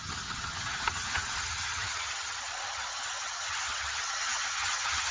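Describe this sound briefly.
Steady outdoor hiss in falling snow.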